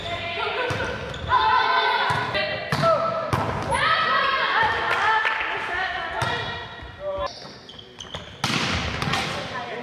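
Volleyballs being struck and bouncing on a sports hall floor, a sharp hit every second or so, with players' voices calling out over them.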